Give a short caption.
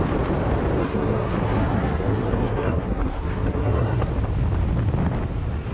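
Steady wind rushing over the microphone of a handlebar-mounted camera on an electric scooter riding at speed, mixed with road noise.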